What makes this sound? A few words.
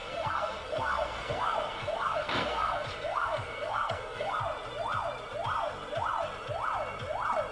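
siren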